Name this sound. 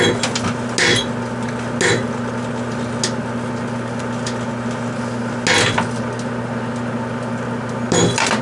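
watch battery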